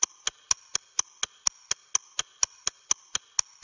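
Steady, clock-like ticking, sharp and evenly spaced at about four ticks a second, the ticking rhythm that opens the backing track.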